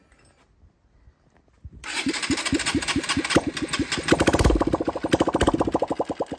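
Air-cooled single-cylinder motorcycle engine starting about one and a half seconds in, running on just the bare exhaust pipe with no muffler. It revs up briefly, then settles into a slow idle of loud, separate exhaust pops.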